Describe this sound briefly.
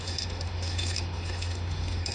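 Ice cubes clinking and rattling against the sides of a glass jar as the drink is stirred with a straw.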